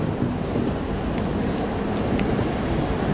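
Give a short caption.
A steady low rumbling noise, with no speech.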